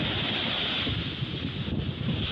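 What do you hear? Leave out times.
Sea waves breaking and washing up a sandy beach: a continuous hiss of surf that swells and eases several times as each wash of foam comes in and draws back. Wind buffets the microphone underneath with a low rumble.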